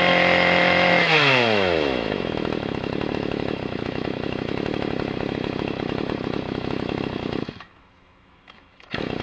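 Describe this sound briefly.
Small 20 cc Maruyama brushcutter's two-stroke engine running.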